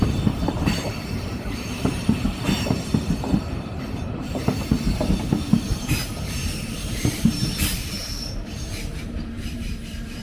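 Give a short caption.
Deutsche Bahn ICE high-speed trains moving slowly along the platform tracks. There is a continuous low rumble under several steady high-pitched wheel squeals and scattered clicks over the rails.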